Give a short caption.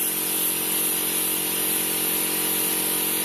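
Electric air compressor running steadily with a strong hiss of air from a spray gun spraying clear coat.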